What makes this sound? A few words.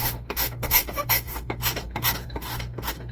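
knife scraping wood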